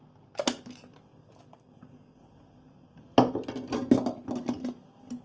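Plastic infuser and lid of a Kamjove TP-757 gongfu teapot being handled: one sharp click about half a second in, then a quick run of plastic clicking and rattling as the lid and infuser are worked apart.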